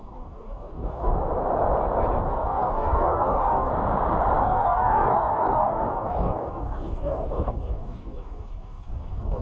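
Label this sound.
wind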